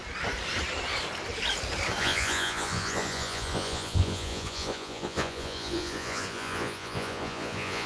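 Electric 2wd stadium trucks (radio-controlled, 1/10 scale) racing on a dirt track, their motors whining up and down in pitch as they accelerate and slow. A couple of sharp knocks midway.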